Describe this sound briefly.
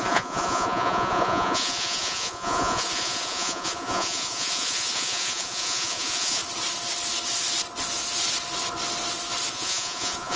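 Plasma cutter cutting through a rusty steel Jeep frame: a loud rushing hiss of air and arc.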